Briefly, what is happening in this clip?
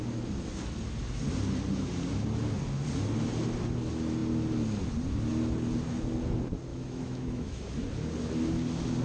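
Jet ski engine running under way, its pitch rising and falling again and again, with wind rushing on the microphone.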